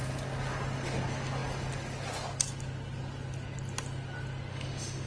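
Steady low hum of restaurant background noise, with a couple of light clicks of a metal spoon against a noodle bowl.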